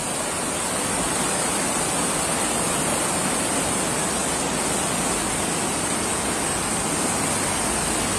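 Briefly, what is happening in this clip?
Muddy floodwater rushing through a flooded desert river channel.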